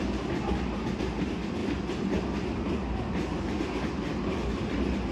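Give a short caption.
Basketball arena din during live play: a steady crowd and hall rumble with frequent short knocks scattered through it.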